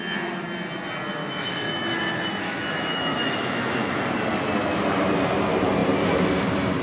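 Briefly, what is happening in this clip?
Twin-engine jet airliner flying low overhead.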